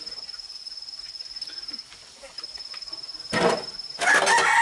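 A rooster crowing near the end, one loud call of about a second and a half, with a short noisy burst just before it, over a steady high-pitched whine.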